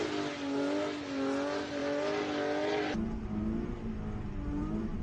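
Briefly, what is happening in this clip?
Car engine revving up and down as the car slides on a wet road, with a hiss of tyres and spray.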